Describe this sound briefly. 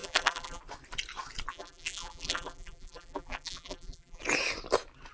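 Close-miked eating sounds: wet chewing and mouth clicks while handling and eating a spicy braised egg.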